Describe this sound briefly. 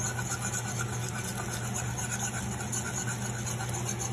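A steady low motor hum, with a wire whisk stirring sauce in a metal pan.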